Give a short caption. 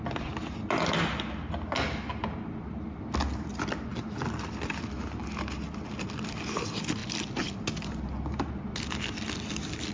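Hands unwrapping and handling a small action camera and its plastic mounts: the crinkle and tearing of paper and plastic wrapping, with several sharp clicks of hard plastic parts spread through, over a steady low hum.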